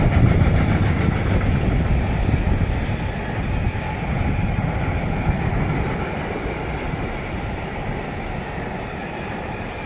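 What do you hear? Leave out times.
Freight train of covered hopper wagons rolling past, wheels rumbling and clattering steadily on the rails.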